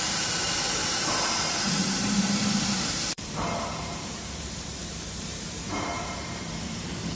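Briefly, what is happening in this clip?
2200 W fiber laser cutting machine cutting steel plate: a steady hiss of the cutting gas jet at the nozzle.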